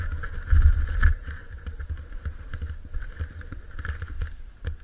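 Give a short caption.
Ogso Spencer freeride skis sliding and scraping over snow, with wind buffeting the camera microphone as a low rumble.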